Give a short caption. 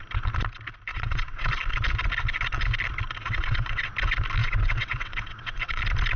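Mountain bike riding fast down a rocky stone-slab trail: tyres, chain and frame rattling over the rocks, with wind buffeting the camera's microphone.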